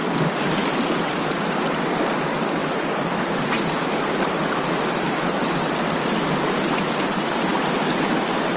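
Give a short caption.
Shallow river riffle rushing over rocks, a steady wash of running water.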